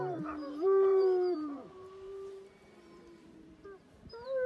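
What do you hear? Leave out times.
A wolf and a dog howling together in long, overlapping howls at different pitches, with a lower voice held under a higher one.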